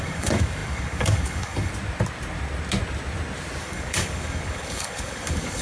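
About five sharp taps and knocks, spread over several seconds, as a baby Asian small-clawed otter's claws and paws strike the refrigerator's plastic crisper drawer and glass shelf while it climbs inside, over a steady low rumble.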